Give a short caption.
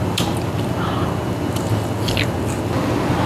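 A person chewing a mouthful of food with the mouth closed, quietly, with a few faint clicks.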